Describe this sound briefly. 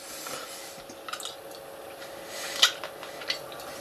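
A person chewing a soft, sticky protein chew: irregular faint smacking and clicking mouth sounds.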